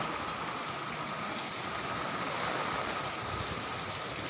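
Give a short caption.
Heavy typhoon rain pouring down steadily, a constant hiss of downpour.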